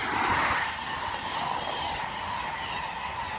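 InterCity 125 high-speed train passing close by at speed: a sudden rush, loudest about half a second in as the diesel power car goes by, then a steady rumble of the coaches' wheels on the rails.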